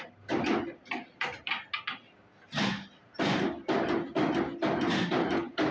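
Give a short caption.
Spot welder joining steel wire.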